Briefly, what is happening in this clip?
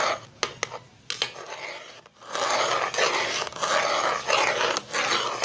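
Metal slotted turner scraping and stirring thick tomato paste around the bottom and sides of a metal cooking pot, in repeated rasping strokes.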